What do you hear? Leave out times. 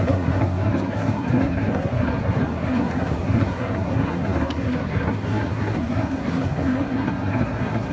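Automatic play dough packing machine running at speed: a steady, rapid mechanical clatter over a constant hum.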